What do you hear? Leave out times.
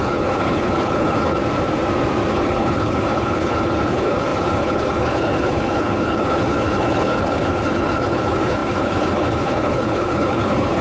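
Long-distance electric train running at speed on high-speed line, heard from inside the driver's cab: a steady rumble of running noise with a steady high whine held over it.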